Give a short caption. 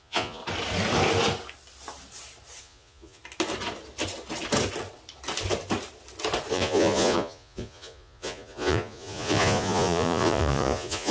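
Packing tape on a large cardboard box being slit and peeled, with irregular scraping, tearing and knocking of cardboard as the flaps are worked open.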